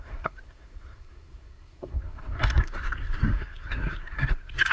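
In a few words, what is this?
water splashing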